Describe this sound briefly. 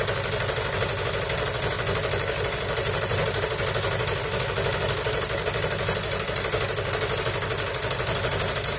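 The small gasoline engine of a homemade generator runs steadily under load, turning an induction motor used as the alternator. The load is a 1 kW heater and a 100 W lamp.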